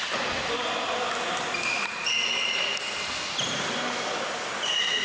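Table tennis balls clicking on tables and bats at several tables across a reverberant sports hall, with short high squeaks scattered through, such as sport shoes make on the hall floor, over a steady murmur of voices.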